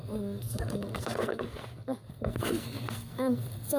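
A child's voice speaking briefly and indistinctly, with a few sharp knocks and a short rustle about two and a half seconds in, over a steady low hum.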